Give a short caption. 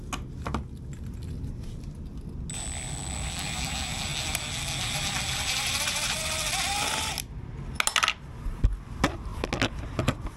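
Clicking, knocking and scraping of hand tools and a cordless drill-driver on a uPVC window frame as its fixings are taken out for removal.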